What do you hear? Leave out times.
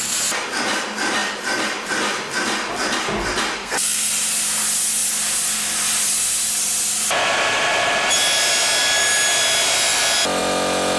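Metalworking tool sounds cut together, each breaking off sharply.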